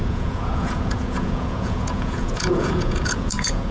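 A few sharp metal clicks and clacks in the second half, from hands working the fitting and cover on a Hale fire pump's air shift cylinder, over a steady low hum.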